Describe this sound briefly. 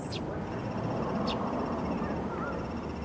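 Steady outdoor traffic noise from a city street.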